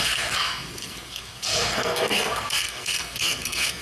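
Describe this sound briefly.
Vegetable peeler scraping rainbow carrots in quick, repeated strokes.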